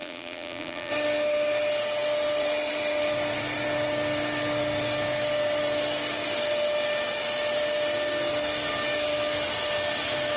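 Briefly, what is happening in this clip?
CNC router spindle running at high speed, its cutter routing grooves into a solid wood door panel: a steady whine over the hiss of cutting.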